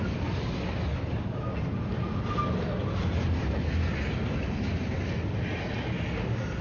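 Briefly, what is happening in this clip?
Freight cars of a passing freight train rolling by: a steady loud rumble of wheels on rail, with the repeated clack of wheels over rail joints.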